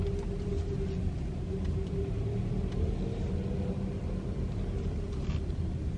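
A car driving slowly, heard from inside the cabin: a steady low rumble of engine and tyres with a faint hum over it.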